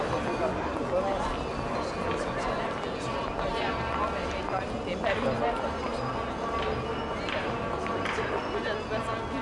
Budapest, Vorosmarty Square, Christmas Fair 2010
Váci St, Hungary, 26 November 2010, 16:48